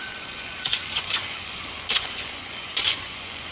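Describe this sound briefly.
Hoe blade chopping into dry, hard soil.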